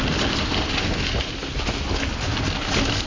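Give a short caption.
Wind buffeting the microphone while a mountain bike rolls fast over wet dirt and gravel, its tyres hissing on the wet surface, with frequent short clicks and rattles from the bike over the bumps.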